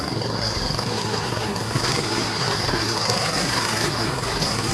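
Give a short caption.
Pneumatic jackhammer hammering steadily into hard clay: a rapid, continuous rattle over a steady low hum.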